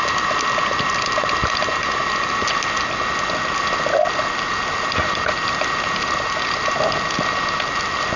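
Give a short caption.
Underwater sound.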